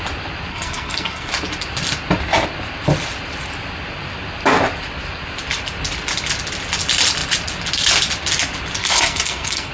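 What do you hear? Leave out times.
Hands handling a trading-card box and pack on a table.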